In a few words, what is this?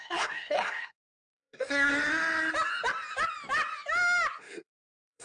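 laughter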